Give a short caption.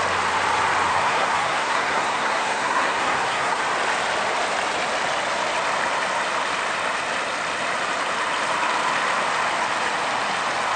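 Floodwater rushing out of a concrete storm-drain outlet and churning over rocks, a steady rush of water.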